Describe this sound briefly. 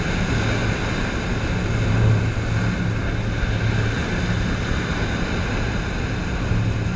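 Sea waves washing and breaking against a rocky shore, a steady rush of surf with a low hum that comes and goes.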